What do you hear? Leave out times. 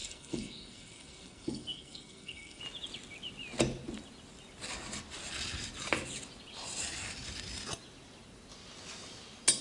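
Occasional clinks and knocks of cutlery and dishes.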